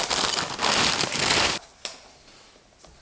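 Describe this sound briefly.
Milo Duo cereal poured from its plastic bag into a bowl.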